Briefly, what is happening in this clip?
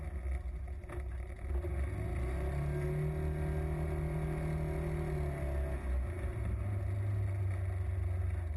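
Side-by-side UTV engine heard from inside the open cab, driven with changing throttle.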